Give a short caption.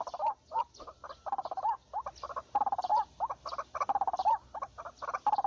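White-breasted waterhen (ruak-ruak) calling.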